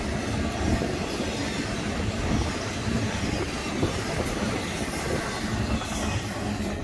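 BNSF train rolling past, a steady rumble and rattle of steel wheels on the rails that falls away about six and a half seconds in as the train goes by.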